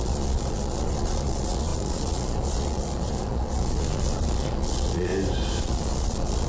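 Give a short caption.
Masking tape being pulled off the roll and pressed down around the edge of a car headlight.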